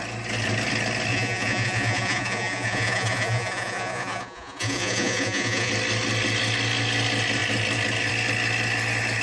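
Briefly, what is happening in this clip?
Half-inch spindle gouge taking rough cuts on a spinning alder blank on a wood lathe, with the lathe running throughout. Long cutting passes break off briefly several times.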